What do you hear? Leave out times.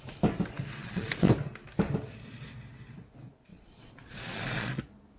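Hand-stitching a leather scabbard.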